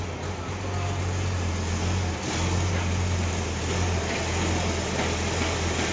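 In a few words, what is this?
forklift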